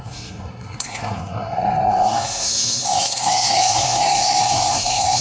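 RC drift car's electric motor whining, with a brief rise in pitch about half a second in. A steady hiss joins it from about one and a half seconds in and stops shortly before the end.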